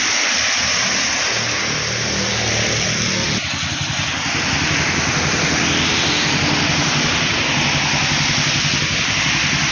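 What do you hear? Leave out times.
Road traffic passing on a wet road: car engines and tyres hissing through water on the asphalt, swelling several times as vehicles go by, over a steady hiss.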